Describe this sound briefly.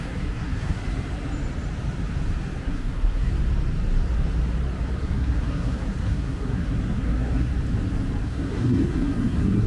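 Road traffic noise.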